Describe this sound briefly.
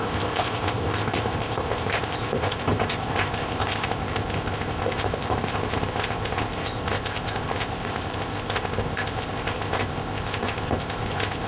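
Small hail pellets falling and striking a patio deck: a steady hiss with many irregular sharp ticks and clicks.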